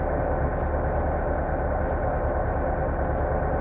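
Carbureted car engine idling steadily, heard from inside the cabin. It runs on 80-octane petrol that the owner blames for its stalling and valve knock.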